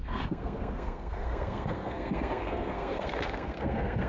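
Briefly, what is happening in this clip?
Sea waves washing and splashing just below, in swells that rise and fall.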